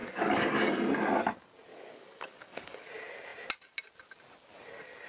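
Steel fork stanchion tube, used as a drift, scraping as it slides off a motorcycle's lower steering stem for about a second and a half, then a few light metallic clicks as the metal parts are handled.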